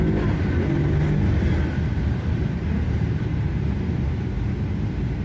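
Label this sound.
traffic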